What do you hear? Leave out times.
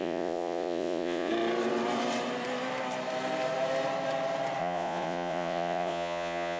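Engines of several open-wheel dirt-track race cars running together, their pitch slowly rising and falling as the cars circle the track.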